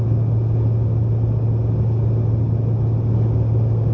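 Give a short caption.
Steady cabin drone of a Bombardier CRJ-900 regional jet in cruise: its rear-mounted General Electric CF34 turbofans and the airflow over the fuselage, with a strong, even low hum and no change in pitch.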